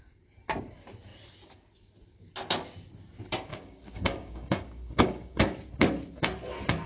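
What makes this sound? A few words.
metal knocks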